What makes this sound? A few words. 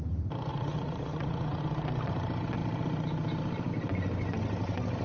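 air compressor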